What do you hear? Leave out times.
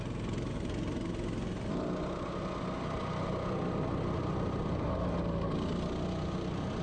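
Coleman CT200U-EX minibike's 196cc single-cylinder engine running hard as the bike rides along, steady and loud.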